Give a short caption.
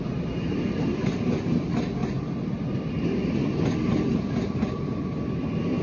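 SBB double-deck electric train, a Bombardier FV-Dosto, accelerating out of the station past the platform.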